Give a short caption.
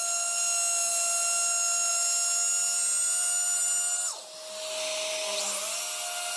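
Router with a 9 mm bit running at speed, cutting slots in oak in shallow passes. The motor gives a steady high whine.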